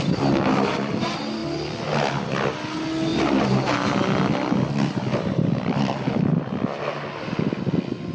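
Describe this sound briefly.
Electric RC helicopter with 700 mm rotor blades and a Scorpion motor in aerobatic flight. The rotor blades whoosh and buzz while the motor whines, and both rise and fall in pitch and loudness as the model changes attitude and speed.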